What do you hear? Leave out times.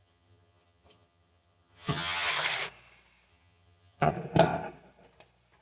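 Kitchen clatter.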